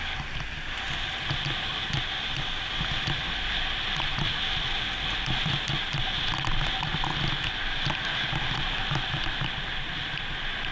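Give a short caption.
Bicycle ride noise on a city road picked up by a GoPro.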